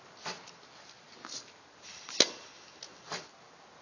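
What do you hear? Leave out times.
Tennis racket striking balls on a hard court.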